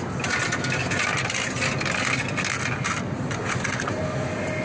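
Coins clattering and jingling through a self-checkout machine's cash unit, a dense run of metallic clinks lasting about four seconds. A short steady tone follows near the end.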